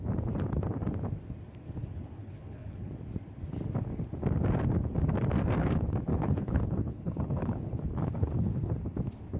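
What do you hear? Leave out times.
Strong wind buffeting the microphone in loud, uneven gusts on the open deck of a ship in a storm.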